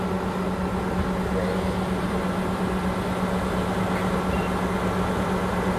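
Fire truck engine running steadily with a constant low drone, over an even noisy wash.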